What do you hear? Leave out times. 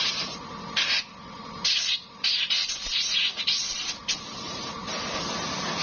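Compressed air hissing from a blow-gun nozzle on an air-compressor hose, blown into an air-conditioner unit's coil and fins.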